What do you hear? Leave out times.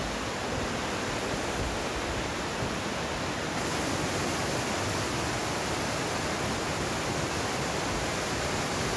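Fast mountain river rushing through a narrow rock gorge: a steady rush of water.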